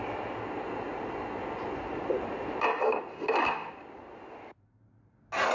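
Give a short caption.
Kitchen cooking sounds: a steady hiss of food cooking.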